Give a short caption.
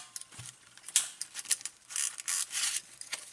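Handling noise of 120 roll film being loaded into a Kiev 60 camera: the backing paper rustles and crinkles while hands, spool and camera parts make a steady run of small clicks and knocks.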